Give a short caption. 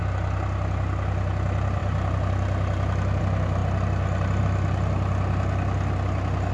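Tractor engine idling with a steady low throb.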